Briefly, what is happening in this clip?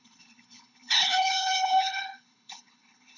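A mongoose calling.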